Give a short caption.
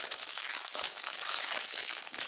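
Foil trading-card pack wrapper being torn open and crinkled by hand: a dense, irregular run of crackling and crinkling.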